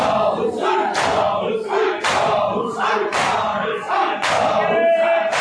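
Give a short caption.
A large crowd of men beating their chests (matam) in unison.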